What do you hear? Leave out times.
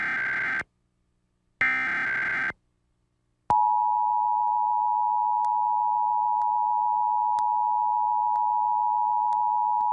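Emergency Alert System test alert.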